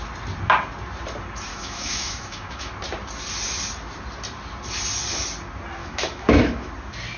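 Aerosol hairspray can sprayed in three short hisses, each under a second. A couple of sharp clicks come before the spraying, and a loud thump about a second before the end.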